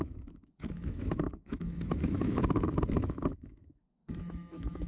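Radio-controlled car, with the recording GoPro mounted on it, driving over brick pavers in short runs. Its motor runs with a steady hum while the chassis rattles and clicks over the brick joints. The runs stop briefly several times, with a half-second pause near the end.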